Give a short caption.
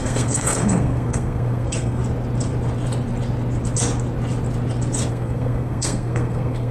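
Close-up eating sounds of snow crab meat.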